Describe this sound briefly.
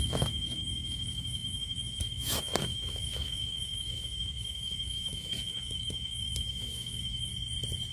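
Insects trilling steadily, one high-pitched unbroken note with a faster pulsing chirp above it. A few short crackles and knocks stand out.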